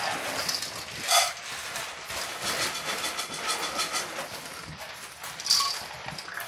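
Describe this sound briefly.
A litter of pit bull puppies crowded around a food bowl, eating: a busy, continuous mix of chewing and jostling, with paws scrabbling on newspaper.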